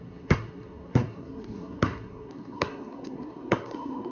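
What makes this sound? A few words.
basketball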